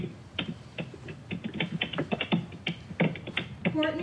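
A rapid, irregular series of light clicks and taps, several a second, with no speech.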